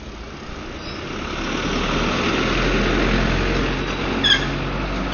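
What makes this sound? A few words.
bicycle brake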